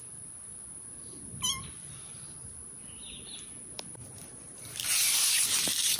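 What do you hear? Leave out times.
Small kitten mewing faintly a few times, in short high-pitched mews.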